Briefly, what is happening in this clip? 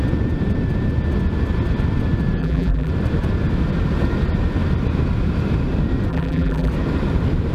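Motorcycle engine running under way with wind rushing over the microphone.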